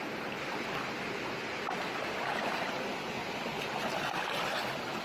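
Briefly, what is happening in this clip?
Steady rush of shallow stream water.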